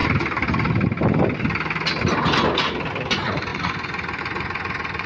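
Sonalika DI 734 tractor's three-cylinder diesel engine running steadily, heard close to the engine.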